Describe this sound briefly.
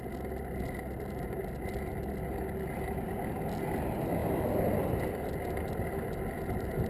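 Motor-vehicle traffic passing close to a bicycle: a steady low engine hum.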